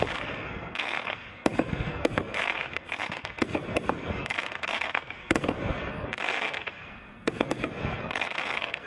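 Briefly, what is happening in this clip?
SQS 19116 mixed-size multi-shot fireworks cake firing.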